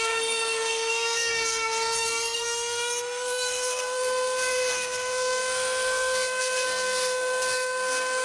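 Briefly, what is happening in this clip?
Dental lab rotary handpiece with an acrylic bur grinding down the acrylic of a Bionator orthodontic appliance, running at a steady high whine.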